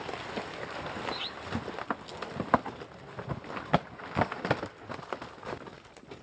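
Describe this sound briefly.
Footsteps crunching and rustling along a woodland trail: irregular, crackling steps.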